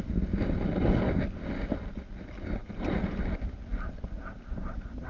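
A sharp click just after the start, then a spinning reel being cranked to retrieve line, a rough whirring with a steady ticking rhythm.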